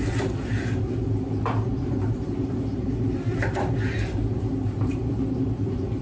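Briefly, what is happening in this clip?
Kitchen knife cutting carrots lengthwise on a wooden cutting board.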